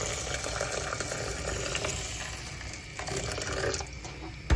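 Hot water pouring steadily over salted rice in a bowl to soak it, then a loud clunk just before the end.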